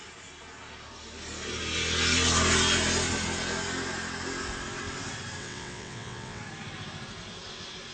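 A motor vehicle on the road approaches and passes close by. Its engine and tyres grow loud to a peak about two and a half seconds in, then the sound slowly fades.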